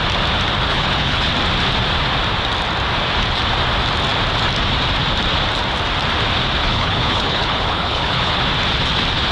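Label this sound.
wind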